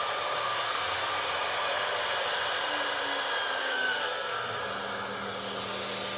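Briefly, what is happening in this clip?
Spindles of a three-head CNC router running and cutting grooves into a wooden board.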